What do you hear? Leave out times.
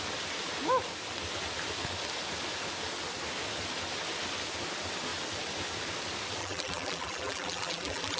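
Small waterfall and stream rushing steadily.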